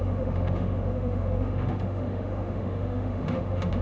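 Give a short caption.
JCB 3DX backhoe loader's four-cylinder diesel engine running steadily under load as the machine works through mud, its note swelling slightly a few times.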